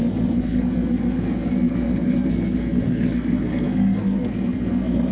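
A piston engine running steadily at an even low speed.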